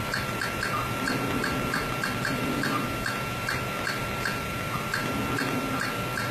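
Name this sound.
clicks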